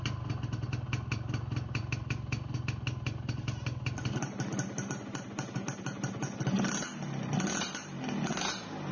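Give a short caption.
Yamaha 125ZR two-stroke single on an aftermarket barrel (expansion-chamber) exhaust, idling with a fast popping beat.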